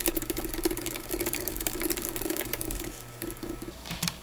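Fast typing on a compact wireless keyboard with round keys: a rapid run of key clicks that thins out and stops about three seconds in, with a few last clicks near the end.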